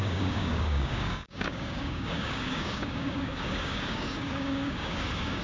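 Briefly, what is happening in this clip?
Diesel engines of heavy earthmoving machines, a crawler dozer and an excavator, running steadily under load.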